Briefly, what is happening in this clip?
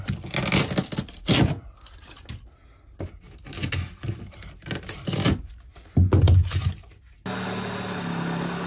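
Water-damaged plywood wall paneling being pried and torn away, with irregular cracks and scrapes.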